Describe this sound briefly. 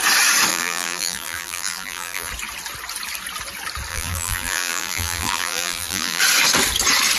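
A creek running steadily, with irregular short bursts of noise as a 2WD off-road RC car drives in spurts over loose creek-bed stones.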